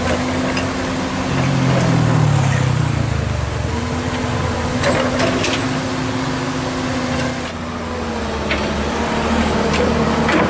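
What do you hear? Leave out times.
Komatsu PC200 long-reach excavator's diesel engine running continuously as the machine works, its pitch wavering and dipping slightly as the arm and bucket move.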